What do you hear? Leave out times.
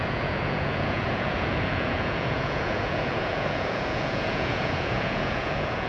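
Boeing 787-8 airliner's jet engines running steadily: a continuous rushing noise with a low hum underneath.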